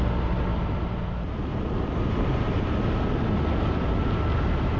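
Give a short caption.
Triumph Tiger 1200's three-cylinder engine running at road speed, heard under steady wind rush and tyre noise.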